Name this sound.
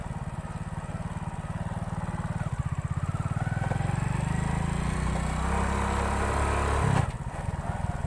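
motorcycle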